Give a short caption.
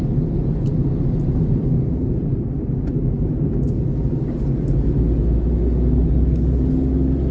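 A road vehicle on the move: a steady low rumble of engine and road noise.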